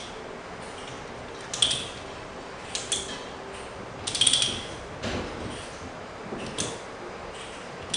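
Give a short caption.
Ratchet pipe threader being worked on a steel pipe held in a vise, its pawl clicking with each stroke of the handle.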